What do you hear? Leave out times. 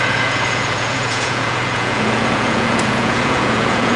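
Diesel engines of Caterpillar hydraulic excavators running steadily with a low hum.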